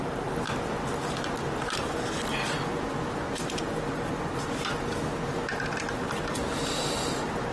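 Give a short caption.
Sparse, irregular light clicks and scrapes of a Torx driver bit working at a shallow center-pin security Torx screw in a plastic battery charger case.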